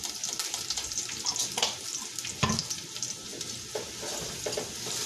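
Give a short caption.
Onions and garlic sizzling as they fry in a nonstick pot, while a spatula stirs them, scraping and knocking against the pot again and again.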